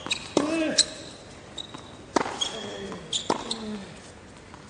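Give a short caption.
Tennis rally on a hard court.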